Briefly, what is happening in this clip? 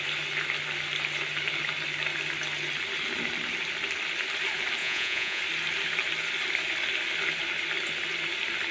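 Cabbage-and-batter pakoras deep-frying in hot oil, a steady sizzle.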